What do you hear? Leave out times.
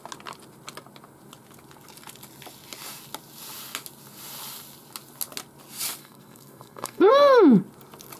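Plastic wrapper of a popping-candy packet crinkling and tearing as it is opened and tipped up.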